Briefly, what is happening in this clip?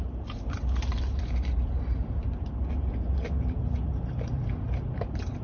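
Close-up biting and chewing of a fried, potato-cubed cheese corn dog: a run of short crunchy crackles from the fried crust. A low steady hum sits underneath.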